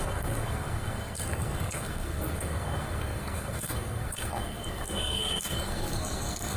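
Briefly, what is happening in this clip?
Wet rice mixed with rasam and curry squished by hand on a steel plate, with wet chewing and smacking. Short sharp clicks come now and then, with a low steady hum under it all.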